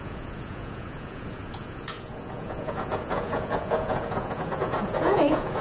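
Handheld butane torch held over wet acrylic paint to pop its surface bubbles: a faint steady hiss, with two sharp clicks about two seconds in. Soft wordless vocal sounds come in over it in the second half.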